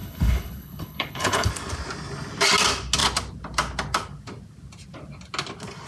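Plastic clicks and clatter of a DVD being handled and set into a player's open disc tray, with one louder rattling click about three seconds in and a couple of dull thumps at the start.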